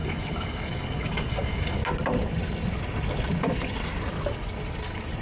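Low, steady wind and water noise on a small boat at sea, with three sharp clicks, two close together about one and a half seconds in and one nearly three and a half seconds in.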